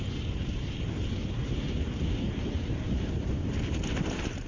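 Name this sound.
wind noise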